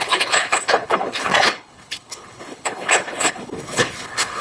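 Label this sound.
ratchet wrench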